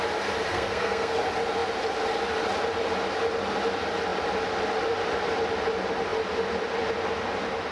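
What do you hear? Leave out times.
Class 40 (LE 5100) electric locomotive approaching and passing close by, with a steady hum over the rumble of the running gear.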